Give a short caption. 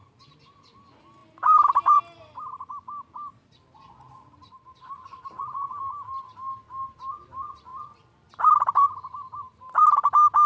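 Zebra dove (perkutut) singing.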